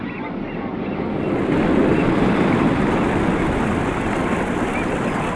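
Ocean waves washing, a steady rushing water noise that swells over the first two seconds and then holds.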